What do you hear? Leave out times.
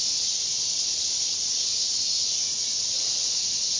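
A steady summer chorus of cicadas, a dense high-pitched hiss that keeps on without a break.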